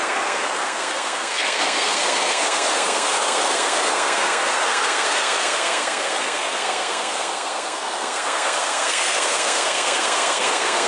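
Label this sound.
ocean waves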